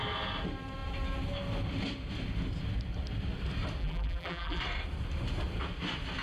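Steady loud rumble of a moving vehicle with irregular clattering knocks throughout.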